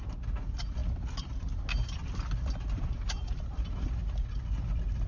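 Jeep crawling over a rocky dirt trail, heard from inside the cab: a steady low rumble of engine and tyres, with scattered clicks and rattles as it jolts over the rocks.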